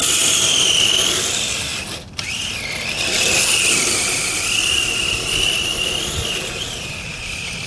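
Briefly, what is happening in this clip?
Hobby King Snow Panther RC drift car driving and drifting on asphalt: a high motor and gear whine that rises and falls with the throttle.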